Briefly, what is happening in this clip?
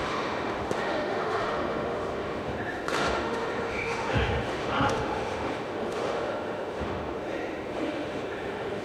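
Badminton rally.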